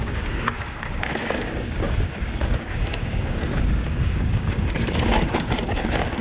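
2020 Vitus Sommet CRS full-suspension mountain bike riding fast down a dirt singletrack: tyres rolling over the dirt with frequent small ticks and rattles from the bike, and wind rumbling on the action camera's microphone.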